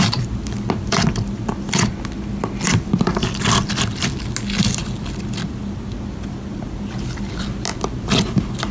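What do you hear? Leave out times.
Slime being kneaded and pressed by hand, giving irregular sharp sticky pops and crackles.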